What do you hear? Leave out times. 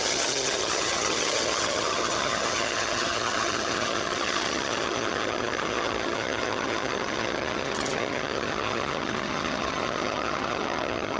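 Airbus A330 jet engines.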